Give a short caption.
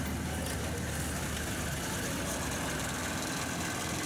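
Tractor engine idling steadily at low revs.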